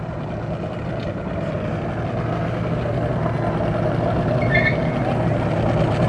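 An engine running steadily and slowly getting louder, with a brief high chirp about four and a half seconds in.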